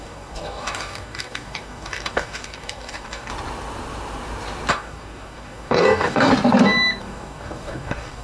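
Light clicks and clinks of handling, then about two thirds of the way through a second of loud clattering with a brief metallic ring as the air fryer's basket is lifted and moved.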